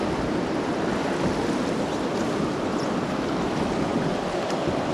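Steady rush and splash of river water around a wooden rowing dory under oars, with wind on the microphone.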